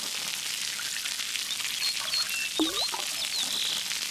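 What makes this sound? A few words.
water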